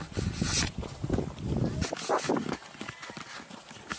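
Hikers' footsteps on a dry dirt and stone trail, an irregular patter of steps, with short bits of talking in the middle.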